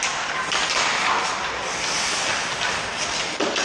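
Ice hockey play on a rink: a steady scraping hiss of skates on ice with several sharp clacks of sticks and puck, the loudest about three and a half seconds in.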